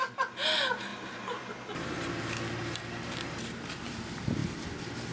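Steady outdoor background noise with a low hum, starting suddenly about one and a half seconds in.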